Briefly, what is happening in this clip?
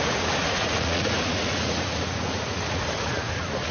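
Small Mediterranean waves breaking and washing up a sandy beach.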